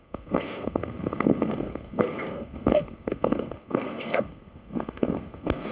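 Handling noise: irregular soft taps and rustles, with one sharp, loud click a little before the end.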